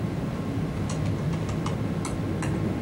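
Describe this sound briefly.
A baby sucking on his fingers.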